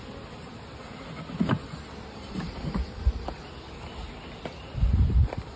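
Honeybees buzzing around an open top bar hive, with a few short knocks of wooden top bars being pushed into place, the loudest about one and a half seconds in, and some low bumps near the end.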